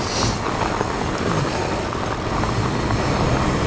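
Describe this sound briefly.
Fat bike riding over packed snow: a steady rumbling noise from the wide tyres and the bike, with scattered clicks and rattles and two brief high squeaks.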